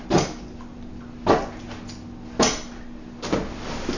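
Knocks, thumps and rustling as a thick cushion is pushed and patted into a hanging wicker egg swing chair, with about five sharp knocks spread across the few seconds.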